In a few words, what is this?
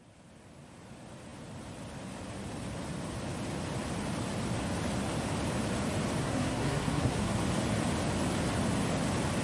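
waterfall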